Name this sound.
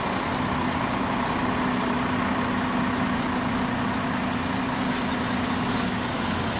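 bus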